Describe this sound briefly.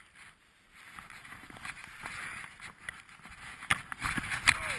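Skis sliding and turning through deep powder snow, a hissing swish that comes in repeated surges with each turn.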